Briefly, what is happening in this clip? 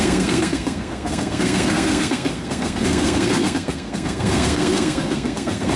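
Freight train of tank cars and covered hoppers rolling past close by.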